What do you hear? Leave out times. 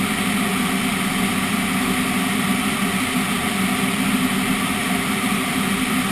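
Woodworking CNC machining centre running with a steady mechanical hum.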